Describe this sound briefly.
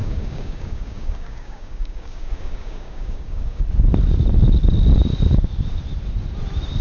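Strong, gusty wind buffeting the microphone: a loud low rumble that surges and eases with the gusts.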